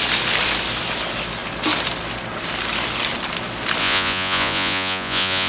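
Foam packing peanuts rustling and shifting as hands dig through them in a cardboard box, in uneven bursts.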